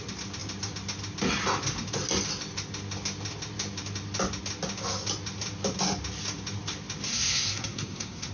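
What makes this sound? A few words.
dishes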